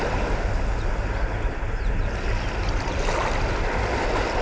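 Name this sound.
waves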